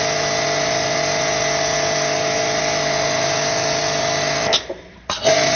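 Orion Superjet 100S pressure washer spraying water through an extension stick and nozzle: a steady motor-and-pump hum under the hiss of the water jet. It cuts off abruptly about four and a half seconds in and starts again half a second later.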